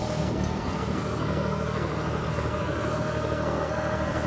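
A diesel engine of heavy farm or earth-moving machinery idling steadily, with no change in speed.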